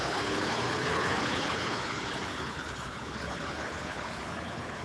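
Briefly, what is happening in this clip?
Street traffic.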